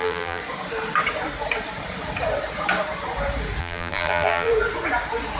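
About five sharp metallic clicks and ticks, irregularly spaced, with two louder ones midway and later: a hex key and wrench knocking against a rocker arm's adjusting screw and locknut while the valve clearance is set. A faint steady hiss runs underneath.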